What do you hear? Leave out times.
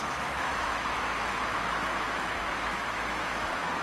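Car engine running amid steady street traffic noise.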